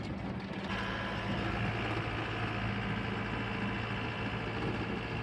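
Engine of a large vehicle running steadily, heard from inside the cabin while it drives, with a steady hum that grows a little louder about half a second in.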